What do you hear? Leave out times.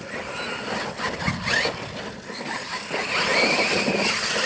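Losi LMT radio-controlled monster trucks racing on a dirt track: their brushless electric motors whine, rising and falling in pitch as the throttle is worked, with scattered knocks from the trucks landing and bouncing.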